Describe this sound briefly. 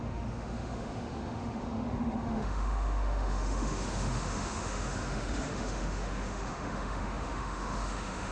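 Road traffic on a wet road: tyres hiss over the water with a steady low rumble.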